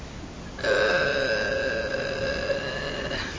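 A long burp, starting about a second in and held for about two and a half seconds.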